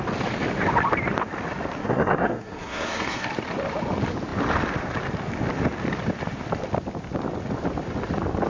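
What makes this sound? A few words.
wind noise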